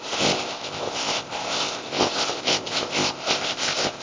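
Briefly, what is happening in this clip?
Blue shop towel rubbing and crinkling over a starter motor's armature windings and commutator in quick repeated wiping strokes, cleaning off the debris and brake cleaner.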